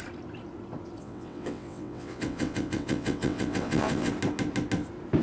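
Stick blender run briefly in a pot of cold-process soap batter as rice milk is added. Its motor hum comes with a fast, even rattle of clicks for about three seconds, starting a little over two seconds in.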